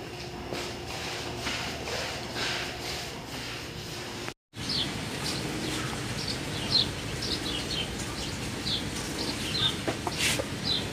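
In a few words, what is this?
bird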